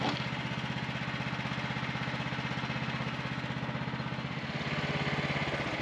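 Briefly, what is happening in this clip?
Portable band sawmill's small gas engine running steadily, with sharp wooden knocks of sawn boards being handled and stacked.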